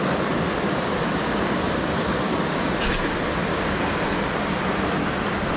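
Steady rush of running stream water, with a single faint click about halfway through.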